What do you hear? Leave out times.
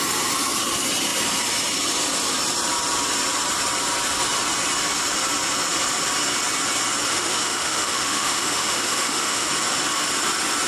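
Band sawmill running with its blade cutting through mahogany: a steady, even hiss of sawing with a faint constant whine.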